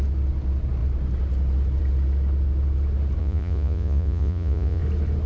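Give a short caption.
Porsche 911's flat-six engine running steadily from inside the cabin while driving through shallow floodwater, a strong low drone under a wash of road and water noise.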